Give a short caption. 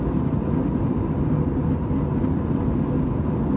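Steady jet engine and airflow roar inside an airliner's cabin in flight, with faint steady hums running through it.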